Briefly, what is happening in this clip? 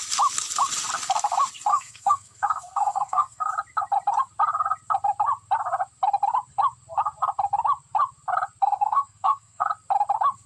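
Waterhen (jal murgi) call played as a hunting lure.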